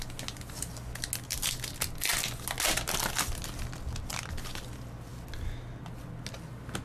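Topps Finest baseball cards being handled and flipped through by hand, clicking and rustling against each other in short irregular ticks, with two louder snaps about two and two and a half seconds in.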